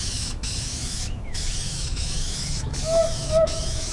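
Aerosol can of automotive clear coat spraying: a hiss in several passes, each broken off by a short pause.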